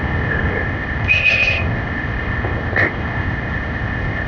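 Multimeter continuity beeper giving a quick run of about five short, high beeps as the test probes touch a fuse on the T-Con board, then one sharp click about three seconds in.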